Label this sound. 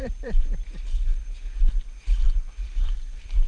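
wind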